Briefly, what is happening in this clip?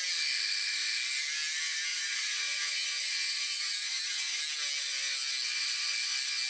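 Dremel rotary tool on a flex shaft with a small abrasive cut-off wheel, cutting metal.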